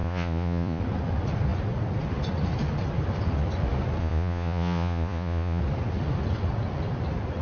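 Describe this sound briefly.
Steady low rumble of city background noise, typical of distant road traffic.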